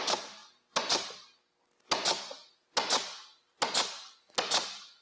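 Pneumatic staple gun firing seven times, about one shot a second, each a sharp snap followed by a short hiss of exhaust air, driving staples through the soft-top fabric into the header bow.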